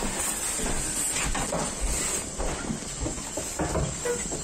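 Hen on a wooden floor: soft, irregular taps and scuffs, with a faint short low cluck about three and a half seconds in.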